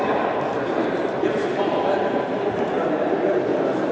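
Indistinct chatter of many overlapping voices in a gym crowd, with no clear words.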